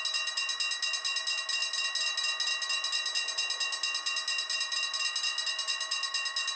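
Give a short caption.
Railway level-crossing warning bells ringing rapidly and steadily, warning that a train is approaching, while the barriers come down.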